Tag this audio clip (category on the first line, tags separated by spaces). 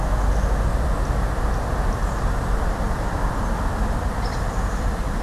Soundscapes > Nature
soundscape natural-soundscape phenological-recording field-recording nature meadow alice-holt-forest raspberry-pi